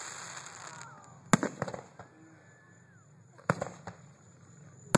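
Aerial fireworks shells bursting: three sharp bangs, each with an echoing tail, about one and a half seconds in, near four seconds and just before the end.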